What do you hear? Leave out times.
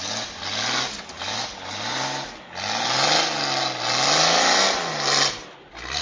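Off-road Jeep's engine revving again and again under load on a dirt climb, its pitch rising and falling with each burst of throttle.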